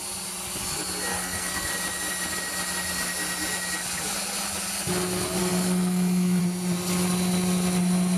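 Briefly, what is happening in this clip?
CNC router with a Kress spindle motor engraving a wood-veneered board, running with a steady high whine. A lower hum swells louder in three long stretches as the machine works through the pattern.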